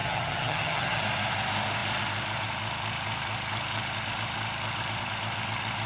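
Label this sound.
tractor engine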